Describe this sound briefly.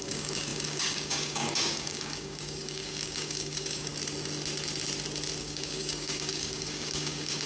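Electric arc welding on mild steel pipe: the arc crackles and sizzles steadily, with a steady low hum underneath.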